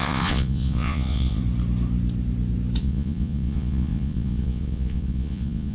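Plastic binder page being turned, a brief rustle of the sleeve page in the first second, then a few faint ticks over a steady low hum.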